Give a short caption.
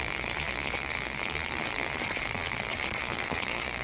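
Steady rain, dense with the patter of many small drops, over a continuous high hiss.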